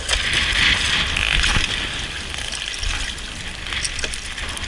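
Icy lake water splashing and sloshing as a scuba diver in a dry suit and fins drops into a hole in the ice, with the loudest splash about two seconds in.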